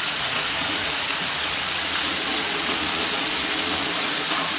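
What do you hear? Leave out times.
Heavy rain falling steadily, an even continuous hiss.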